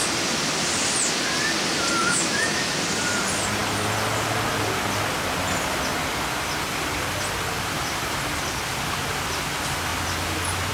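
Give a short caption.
Tropical rainforest ambience: a steady hiss of background noise.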